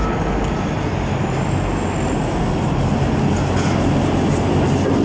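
Aeroexpress ESh1 (Stadler KISS double-deck) electric train approaching along the platform. Its rumble grows louder over the last couple of seconds.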